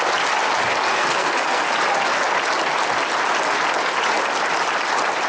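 A large audience applauding: dense, steady clapping throughout.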